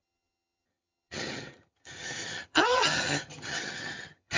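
A man breathing out hard in a run of loud, breathy huffs and gasps, starting after about a second of silence, with one short voiced 'oh' that rises and falls in pitch about halfway through, as he laughs.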